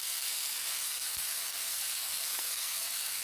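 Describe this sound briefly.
Thin slices of beef frying with garlic in hot oil in a pan, a steady sizzle.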